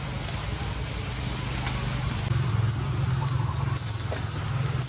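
Rapid high-pitched chirps and squeaks, starting about three seconds in, over a steady low hum.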